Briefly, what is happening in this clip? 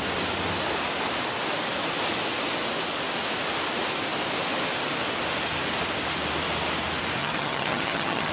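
A swollen river in flood, its muddy floodwater rushing with a steady, unbroken noise.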